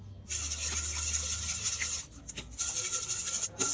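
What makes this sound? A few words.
spoon scraping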